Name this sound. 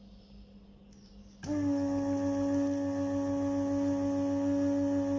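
hum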